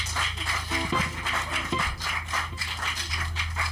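Small audience applauding in a small room: scattered, irregular hand claps, with a brief shout about half a second in.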